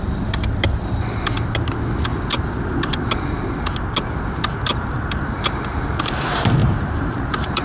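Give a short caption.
Trigger spray bottle squirting soapy leak-detection solution onto brazed refrigerant joints at a reversing valve: a quick run of short, irregular squirts, heard over a low steady hum. This is a bubble leak check of the repair under nitrogen pressure.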